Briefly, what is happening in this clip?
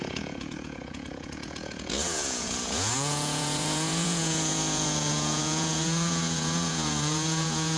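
Two-stroke chainsaw cutting into a cedar log under load.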